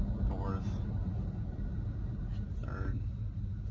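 Low engine and road rumble inside the cab of a Toyota Tacoma with the 3.5 L V6, slowing down with the automatic transmission downshifting from fourth to third. The rumble fades over the second half as the truck loses speed.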